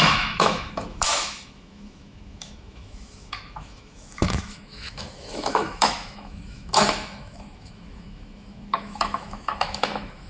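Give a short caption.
The metal-tube frame and plastic seat base of a folding rocking chair being handled and fitted together, giving irregular clicks, knocks and clatter, with a couple of quieter pauses.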